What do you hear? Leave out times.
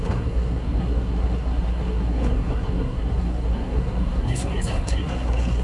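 Inside a small truck's cab on the move: a steady low drone of engine and tyres on a wet highway.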